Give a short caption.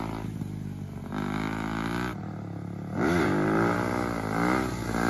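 Dirt bike engine revving up and down as the bike is ridden in a wheelie.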